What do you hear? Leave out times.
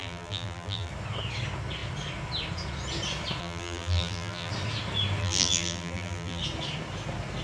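Several budgerigars chattering in a cage, a busy run of short high chirps and warbles with a few sharper calls, over a steady low rumble.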